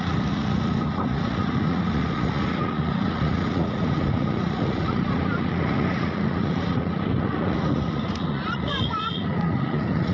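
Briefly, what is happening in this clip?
A motorcycle being ridden along a road: its engine running steadily under continuous wind and road noise.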